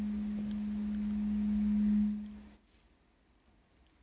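A single steady pure tone, low in pitch, that swells slightly and then fades away about two and a half seconds in.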